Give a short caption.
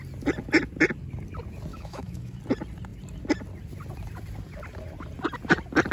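Mallard ducks quacking in a flock, in runs of rapid calls that come and go.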